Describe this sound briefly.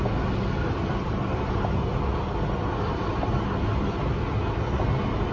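Plow truck driving on a snow-covered road, heard from inside the cab: a steady low engine and road drone with no change in pace.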